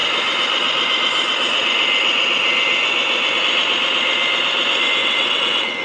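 RC model dump truck's electric drive motor and gearbox whining steadily as the truck pulls forward, easing off about five and a half seconds in.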